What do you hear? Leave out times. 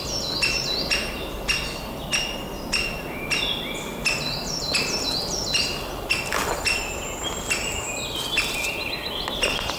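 Forest birds chirping.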